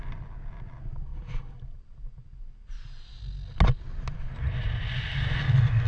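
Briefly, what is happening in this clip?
Wind rushing over an action camera's microphone as a rope jumper swings on the rope, in two long swells.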